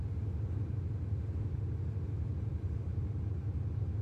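Diesel locomotive of a stopped passenger train idling with a steady low rumble.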